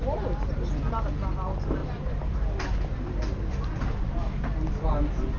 weekly market - Köln, weekly market
friday market near "Apostelnkirche", may 30, 2008. - project: "hasenbrot - a private sound diary"